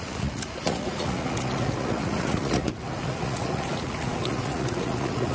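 An engine idling steadily with a low, even hum, with a few sharp knocks, the loudest a little before three seconds in.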